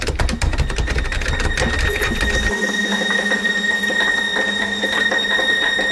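Rapid mechanical clicking, fast and even over a low rumble for about three seconds, then lighter and more spaced clicks over a steady high tone.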